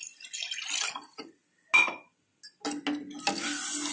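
A steel ladle stirring watery vegetable corn soup in a metal pot: liquid sloshing, with a few sharp clinks of the ladle against the pot.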